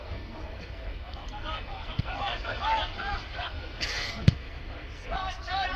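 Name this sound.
shouting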